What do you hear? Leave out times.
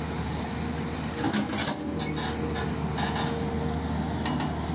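Diesel engines of a crawler excavator and farm tractors running steadily, with a few knocks as earth and stones drop from the excavator bucket into a tractor trolley.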